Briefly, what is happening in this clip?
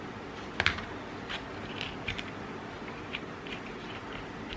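Metal spoon digging the stone out of a peeled peach: scattered short scrapes and clicks as the spoon works against the pit.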